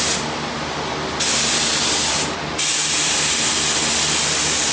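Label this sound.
spray gun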